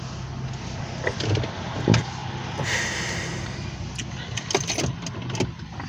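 Car engine idling, a steady low hum heard from inside the cabin, with a few sharp clicks and knocks, the loudest about two seconds in.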